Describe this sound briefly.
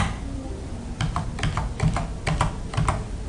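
Computer keyboard typing: a few scattered keystrokes.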